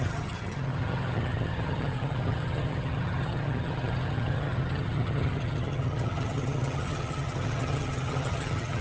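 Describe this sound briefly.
Massey Ferguson 245 tractor engine running steadily at a constant speed.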